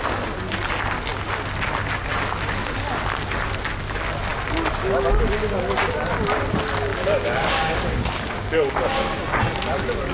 parking lot next to the temple, Hamm, Germany - Strolling the festival bazar
Strolling among the stalls of the bazar. Still a lot of setting up going on in and around the stalls. Sounds of the bazar are mixing with the sounds of ongoing prayers and offerings from inside the temple. Day before the main temple fest.
Nordrhein-Westfalen, Deutschland, 25 June 2022, 18:15